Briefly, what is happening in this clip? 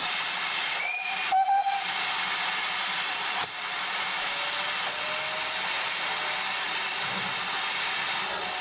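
GWR Manor-class 4-6-0 steam locomotive starting away with a train.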